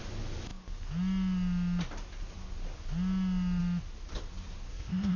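Mobile phone vibrating on a bed: three buzzy pulses of just under a second each, about two seconds apart, as an incoming call rings.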